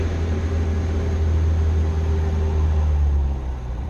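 Robin R2160's four-cylinder Lycoming engine and propeller droning steadily, heard inside the cockpit as the plane pulls up steeply into a stall turn; the drone weakens and drops near the end.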